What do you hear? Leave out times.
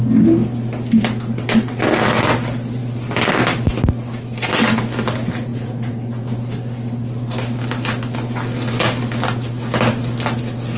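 Plastic bubble wrap crinkling and crackling as scissors cut along it and hands pull it open, in irregular bursts throughout, with a couple of sharp clicks.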